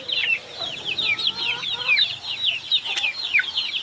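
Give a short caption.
Young chickens peeping.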